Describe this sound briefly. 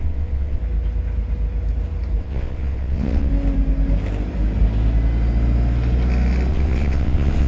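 Engine of the Arriva London bus ENX17 heard on board.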